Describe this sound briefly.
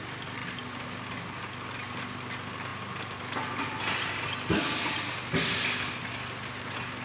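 LPG bottling plant machinery running with a steady hum.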